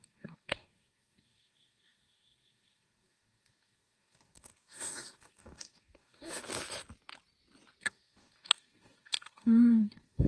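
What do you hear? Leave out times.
A person chewing a mouthful of grilled pork belly with green onion kimchi close to the microphone.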